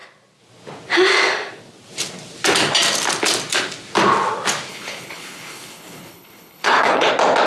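A short breathy exclamation, then a flurry of sharp percussive hits about two and a half seconds in, and a small group starting to clap near the end, in a small room.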